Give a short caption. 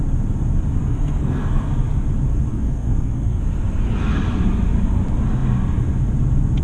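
Car engine and tyre noise heard from inside the cabin while driving slowly on a winding mountain road.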